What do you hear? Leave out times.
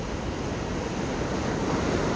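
Ocean surf breaking and washing up a sandy beach, swelling and easing in loudness with the waves, with wind on the microphone.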